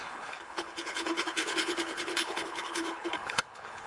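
A drill with a hole saw cutting into a plastic brake-light housing: a steady motor whine under rapid scraping from the saw's teeth, lasting about two and a half seconds and then stopping. A single sharp click follows.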